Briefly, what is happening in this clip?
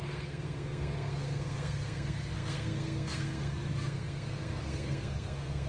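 A steady low engine drone, with a few faint clicks over it.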